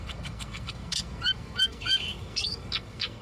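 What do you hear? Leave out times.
Asian glossy starling chattering: a string of sharp chirps, clicks and short rising whistles.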